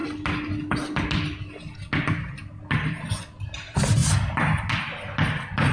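Writing on a lecture board: a string of irregular sharp taps, each followed by a short scratchy stroke, the loudest about three and a half seconds in.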